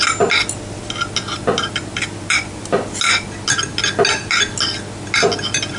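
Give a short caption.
Cutlery and dishes clinking at a dinner table: a steady scatter of small clinks and knocks of knives and forks on plates and glasses.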